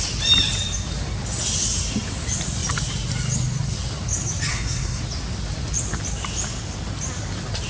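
Short, high-pitched animal chirps repeating every half second or so throughout, over a steady low rumble, with a brief mid-pitched call about half a second in.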